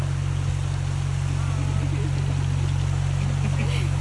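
Engine of a small river motorboat running at a steady cruising speed, an even low drone that holds without change.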